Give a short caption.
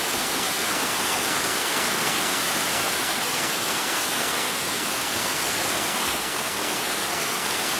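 Waterfall pouring over rock into a plunge pool: a steady, dense rush of water.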